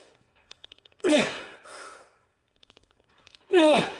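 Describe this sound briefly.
A man grunting hard with each rep of an all-out weight-machine set.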